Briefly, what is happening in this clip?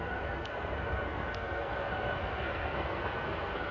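Four-engined Airbus A340 airliner on its landing roll on a wet runway.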